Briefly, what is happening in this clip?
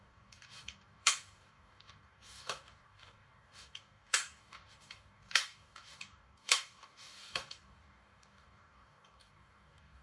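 Sharp plastic-and-metal clicks from an E&C EC832S MK18 BB gun as it is handled and its stock is worked.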